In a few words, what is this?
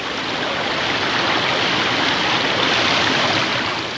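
water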